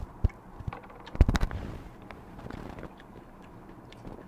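Close-up noodle slurping: a loud slurp about one and a half seconds in, with small clicks and smacks from the mouth and spoons around it.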